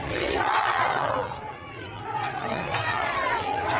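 Crowd of street protesters shouting, with a loud burst of many voices yelling together about half a second in, then fading to scattered overlapping shouts and calls.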